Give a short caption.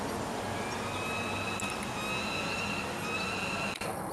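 Juvenile peregrine falcon begging cries.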